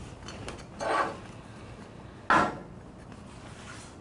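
Steel tubing handled on a steel welding table: a short scrape about a second in, then one sharp metal clank with a brief ring about two and a half seconds in.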